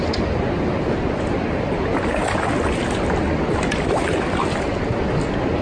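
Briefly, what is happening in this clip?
Creek water running steadily over a shallow riffle.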